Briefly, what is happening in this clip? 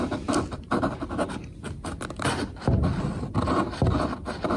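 Irregular light scratching and rubbing as the nozzle of a superglue bottle, held in a nitrile-gloved hand, works against the split ceiling wallpaper.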